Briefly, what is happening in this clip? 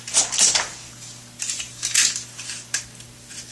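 Adhesive tape being pulled off the roll, torn and pressed down by hand, in short scratchy rasps.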